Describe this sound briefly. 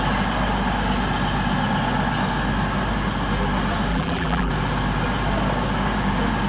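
CrossCountry Class 220/221 Voyager diesel multiple unit standing with its underfloor diesel engines idling: a steady, unchanging low drone.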